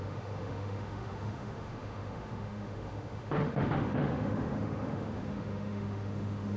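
Aerial firework shells bursting: a low rumble, then about four sharp bangs in quick succession a little past halfway, over a low steady hum.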